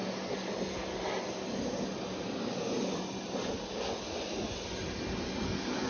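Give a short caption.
Pressure washer running steadily, its pump motor humming under the hiss of the water jet spraying onto the mower's deck and engine.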